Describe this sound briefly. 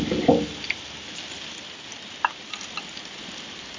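Metal grill tongs clicking and scraping against an aluminium foil tray and a ceramic plate as grilled vegetables are served, with scattered sharp clicks over a steady faint hiss.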